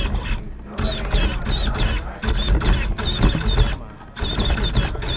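A scale RC rock crawler's electric motor and geared drivetrain whine in stop-start bursts as the truck crawls over wooden obstacles, heard close from a camera mounted on the truck, with low rumbling and knocks from the chassis. The bursts break off briefly about a second in and again near four seconds.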